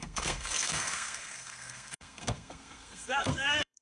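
Car door being opened from inside by its interior handle: the latch clicks, then a steady hiss of noise, with another sharp click a couple of seconds later. A brief voice sounds near the end.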